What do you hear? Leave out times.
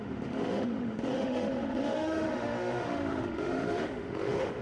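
RC model airplane motor running, its pitch rising and falling over and over as the plane flies, with rough crackling noise throughout.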